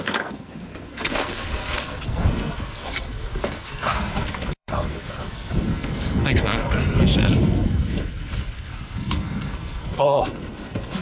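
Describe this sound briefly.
Wind buffeting the microphone over the sound of open sea washing around a small boat.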